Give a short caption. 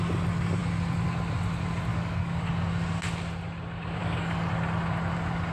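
A vehicle engine running steadily at a constant low hum, with no change in pace.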